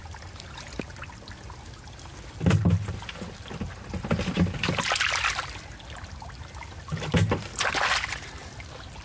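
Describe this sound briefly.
Hands splashing in shallow muddy water while groping for fish, in irregular bursts with short pauses between.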